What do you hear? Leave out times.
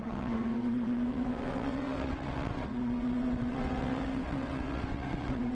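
Škoda Fabia S2000 rally car's 2.0-litre four-cylinder engine at full throttle, heard from inside the cockpit.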